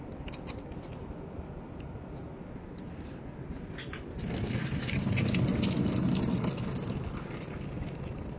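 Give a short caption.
A few light clicks and knocks as a clip-on silicone strainer is fitted to the rim of a pot of pasta.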